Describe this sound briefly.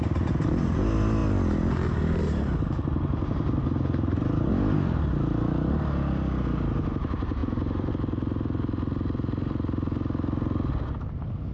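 Dirt bike engine revving up and down as the bike is ridden hard over a dirt track, its pitch rising and falling again and again.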